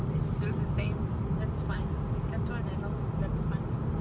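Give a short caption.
Steady road and engine rumble inside a moving car's cabin.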